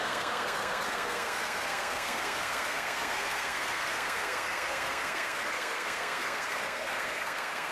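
Audience applauding: a dense, steady clapping of many hands that eases slightly near the end.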